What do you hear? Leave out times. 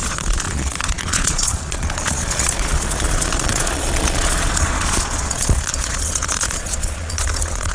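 Rustling handling noise with irregular clicks and jingles from a phone recorder carried while walking, over a low steady rumble.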